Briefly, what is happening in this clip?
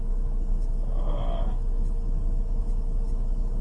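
Steady low rumble of a stopped car's idling engine, heard from inside the cabin through a dashcam's microphone.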